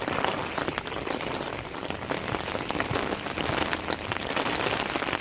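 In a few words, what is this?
rain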